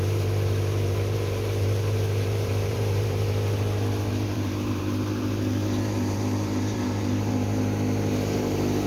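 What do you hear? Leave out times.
Wheat thresher running while threshing wheat, a steady, loud mechanical hum with a strong low drone.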